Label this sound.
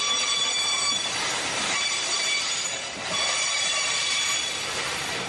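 train wheels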